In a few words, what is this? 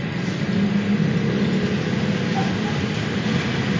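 potter's wheel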